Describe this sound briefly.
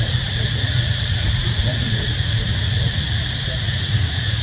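Steady outdoor insect chorus, a constant high buzz, over a low rumble. Faint distant voices come through now and then.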